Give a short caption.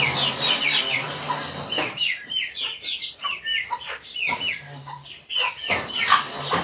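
Aseel chickens calling: a hen clucking and chicks peeping in quick, high chirps.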